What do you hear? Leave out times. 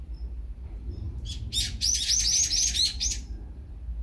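Small songbirds chirping in quick, short bursts throughout.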